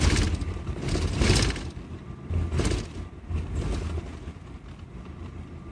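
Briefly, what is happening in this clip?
Steady road and engine rumble of a moving coach bus heard from inside the cabin.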